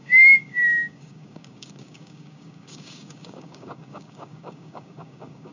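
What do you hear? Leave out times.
A person whistles two short notes.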